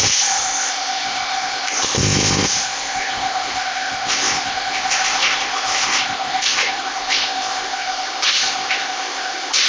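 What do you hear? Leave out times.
MIG/MAG welding arc crackling steadily as a bead is run on 3.3 mm steel plate with 0.9 mm wire at about 130 A and 18.3 V, over a constant hum with a steady tone.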